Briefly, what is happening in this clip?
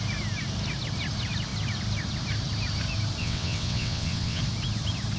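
Hoofbeats of a two-year-old Quarter Horse gelding loping on arena dirt.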